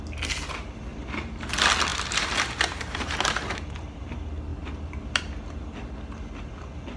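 Plastic packaging crinkling as it is handled, briefly at first and then loudly for about two seconds. A single sharp click follows about a second and a half later.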